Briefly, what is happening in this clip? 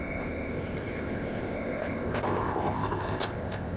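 Skateboard wheels rolling on concrete, with clacks and short scrapes of boards hitting and boardsliding along a concrete slappy curb. This comes in three bursts.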